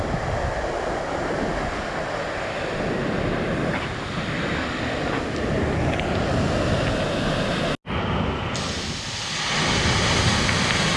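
Steady rushing noise of a waterfall pouring into a pool, mixed with wind buffeting the microphone. The sound drops out for an instant about two-thirds of the way in.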